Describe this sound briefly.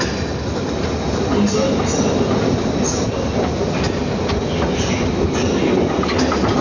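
Harz narrow-gauge steam locomotive 99 236, a 2-10-2 tank engine, running along the track: a steady rumble and clatter of wheels on rail, with short high wheel squeals now and then.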